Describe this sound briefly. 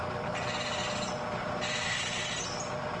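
Vertical milling machine spindle running steadily while a cutter is fed by hand into the bolt holes of a cast-iron manifold flange.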